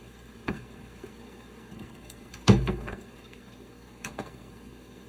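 Kitchen clatter at the stove: a few light clicks and knocks of a seasoning jar and a cooking utensil against pans and the stovetop, with one much louder knock about two seconds in, over a faint steady hum.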